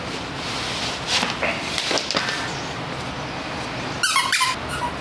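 Rustling and light knocks of a knit running shoe, an Adidas Ultraboost Uncaged, being pulled onto a foot and adjusted, with a few soft taps around one and a half seconds in. About three and a half seconds in comes a short high-pitched squeal, over a steady hiss.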